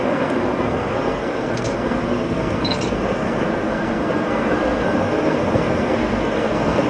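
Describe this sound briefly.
A Norfolk Southern freight train led by an EMD SD70ACe approaches from a distance, growing gradually louder, with steady high-pitched wheel squeal.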